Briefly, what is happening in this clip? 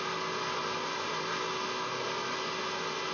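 Steady electrical hum with a faint hiss: the background room tone of the recording.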